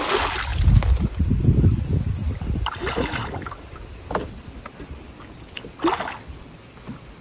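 Water splashing as a hooked pirapitinga thrashes at the side of a wooden boat, followed by a few short knocks.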